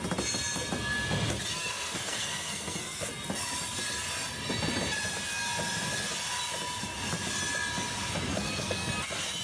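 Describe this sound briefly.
Freight train cars rolling slowly past, the wheels giving a steady high-pitched flange squeal over the rumble. Scattered clicks come as the wheels cross rail joints.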